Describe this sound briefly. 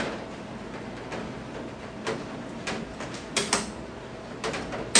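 Irregular clicks and knocks of plastic and metal parts being handled on a disassembled electric fan while its motor's rear bearing is oiled.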